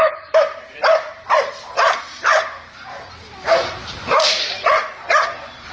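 Large shepherd-type dog barking at a helper during protection training. It gives a rapid series of about a dozen sharp barks, roughly two a second, with a brief pause a little past the middle.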